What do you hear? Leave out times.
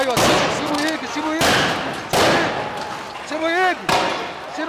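Men shouting and yelling in a street clash, cut by several sharp, loud bangs.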